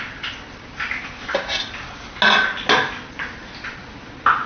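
Light clicks and taps on a ceramic plate as almond slivers are scattered over malpua, with two sharper clinks about half a second apart near the middle.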